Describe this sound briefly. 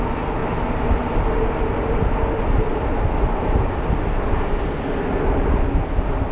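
Wind rushing over the microphone of a camera on a moving bike, over steady road and traffic noise.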